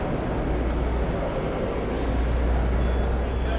Hbf Bremen - main station hall ambience
Bremen Hauptbahnhof, main station, holiday evening ambience at the entry hall
(Sony PCM D50, Primo EM172)